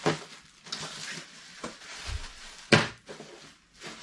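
Plastic packaging rustling as it is handled, with a few sharp knocks against the table, the loudest about three seconds in.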